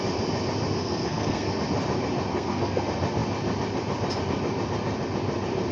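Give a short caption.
Passenger train running at speed, heard from an open door of an LHB coach.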